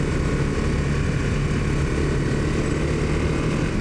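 Honda CRF250M's single-cylinder four-stroke engine running at a steady cruise while the motorcycle is ridden, a constant low drone with no revving.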